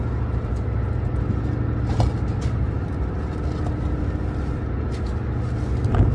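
Steady drone of a tugboat's onboard machinery, low and even, with two brief clicks of handling at the counter about two and six seconds in.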